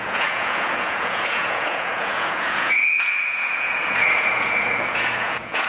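Ice hockey referee's whistle: one long steady blast about two and a half seconds in, lasting about two seconds, stopping play as the goalie lies on the puck in a scramble at the crease. Under it, loud steady rink noise with a couple of sharp knocks.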